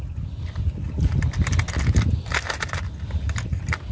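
Light clicks and rattles of fishing rigs being handled in a clear plastic compartment box, in a few short clusters, over a steady low rumble.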